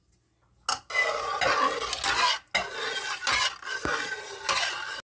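Steel ladle stirring and ladling broth with soaked lentils and barley in a pressure cooker pot: liquid swishing and pouring, with a few sharp clinks of the ladle against the metal. It starts about a second in, after a silent moment.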